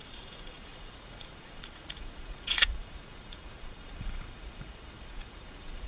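Shells being loaded into a pump-action shotgun: a few short sharp clicks, the loudest about two and a half seconds in.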